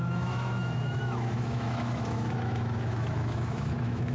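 Pony stock race cars' engines running in a steady drone as they pass on the track. A high whistle sounds for about the first second and a half, rising at its start and falling away at its end.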